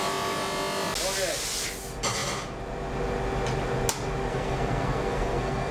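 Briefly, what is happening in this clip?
An electric buffing motor runs steadily as a briar pipe bowl is held against its spinning buffing wheel.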